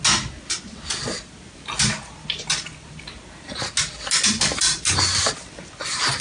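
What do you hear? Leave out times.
A wet pug snorting and snuffling in short, irregular bursts.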